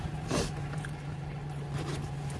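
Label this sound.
vehicle engine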